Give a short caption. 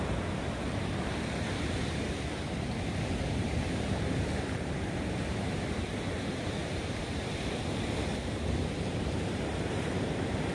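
Surf breaking along a sandy shore: a steady, unbroken rush of waves.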